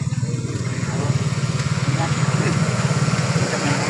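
A small engine idling steadily with a low, even pulse, with faint voices in the distance.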